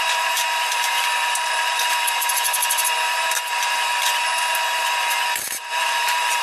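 Arc welding on thin sheet steel and angle iron: a steady crackling hiss, with brief breaks near the start and about five and a half seconds in.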